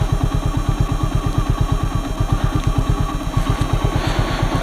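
Motorcycle engine idling steadily at a standstill, an even low rapid pulsing.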